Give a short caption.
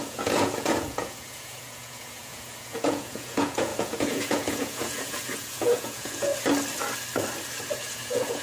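Wooden spatula stirring and scraping chopped vegetables and spices in a coated pot, with the oil sizzling underneath.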